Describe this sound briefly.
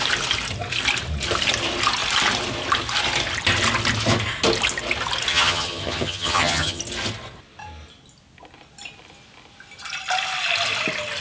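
A kitchen knife trimming spinach root ends over a plate, a few faint clicks.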